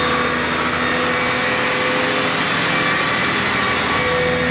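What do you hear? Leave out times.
A fire engine's motor running steadily at raised revs to drive its pump, a continuous drone with several held tones.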